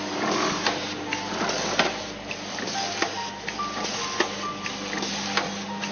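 Automatic triangle-bag packing machine running: a steady hum with its mechanism clicking and knocking at a regular beat, roughly twice a second.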